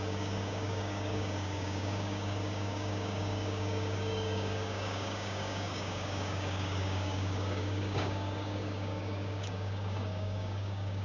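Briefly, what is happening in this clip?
Skid steer engine running steadily with a low, even hum as the loader lifts and carries off a pulled stump.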